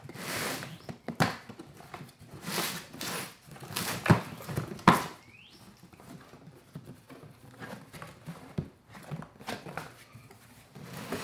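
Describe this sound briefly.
A knife slicing through the tape of a cardboard box in a series of short scratchy strokes, with the cardboard scraping and crinkling.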